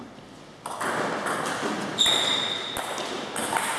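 Table tennis doubles play on a wooden floor as a rally ends: quiet at first, then a sudden burst of noise about a second in. About two seconds in comes a high ringing ping lasting under a second, with a few light thuds and another short high sound near the end.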